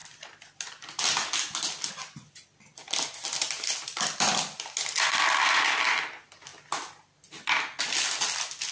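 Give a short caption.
Plastic snack packets crinkling as they are handled and opened, and nuts and dried fruit pouring and rattling into a plastic divided dish, in irregular stretches with short pauses and a few sharp clicks.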